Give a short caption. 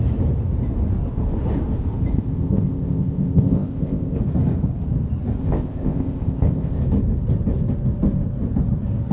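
SBF Visa spinning coaster car rolling along its steel track, a steady loud rumble with a dense clatter of small clicks from the wheels.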